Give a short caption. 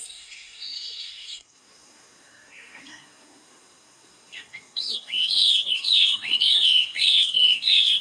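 Forest songbirds chirping and calling.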